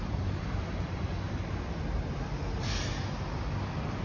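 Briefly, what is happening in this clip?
City street traffic: a steady low rumble of passing vehicles.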